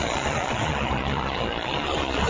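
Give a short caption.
Bin-washing truck's engine running steadily under an even hiss.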